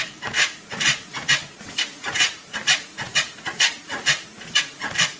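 Sole F63 treadmill frame squeaking sharply with each footstep on the deck, about two squeaks a second. The owner traces the squeak to the frame near the motor-end corner, and oil, tape and tightening have not cured it.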